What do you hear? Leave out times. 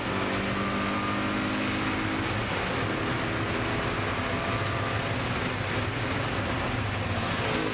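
Race car engine heard from inside the cockpit under hard acceleration. It climbs in pitch in several runs, dropping sharply at each upshift.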